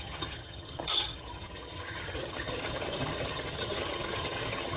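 A steel slotted skimmer knocks once against an aluminium pot about half a second in. Then the mutton biryani masala simmers with a steady, faint bubbling that grows slightly louder.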